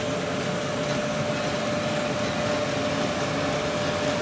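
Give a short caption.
KM330 paper bag machine running, its rollers feeding a kraft paper web.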